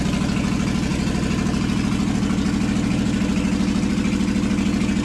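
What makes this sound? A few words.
motorcycle engine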